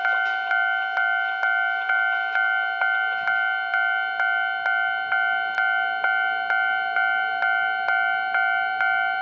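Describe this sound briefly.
Kintetsu 2610-series train running past close by.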